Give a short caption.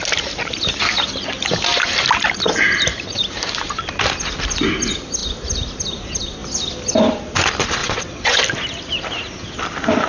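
Water splashing and trickling in a large aluminium basin as fresh herbs, tomatoes and green chillies are washed by hand, with scattered sharp knocks of produce and hands against the metal.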